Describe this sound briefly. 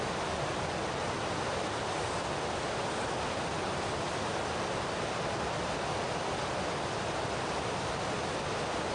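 Steady rush of river water from rapids.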